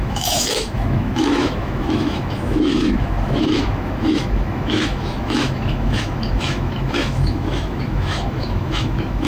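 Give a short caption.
Crunchy bites and chewing of a fresh jalapeño stuffed with cream cheese and NikNaks corn puffs.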